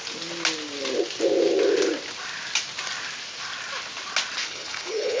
Soundscapes > Nature
Wood pigeon calling during a period of light rainfall. This was recorded during the first significant rain in the area for some time. This was about 06:25 in the morning. In addition to the main wood pigeon calling, another can occasionally be heard in the background, as can a carrion crow. The flight call of a collared dove can be heard at around 00:38. Recorded with a Zoom F3 and Earsight standard microphones. The mics were taped to the underside of two branches of a tree in a suburban garden.